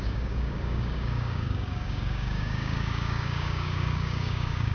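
Close street traffic: motorbike and car engines running, a steady low rumble.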